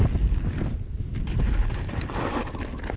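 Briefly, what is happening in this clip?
Mountain bike descending a loose, rocky gravel trail: wind buffeting the bike-mounted camera's microphone over the rumble of tyres on stones, with scattered sharp clicks and rattles.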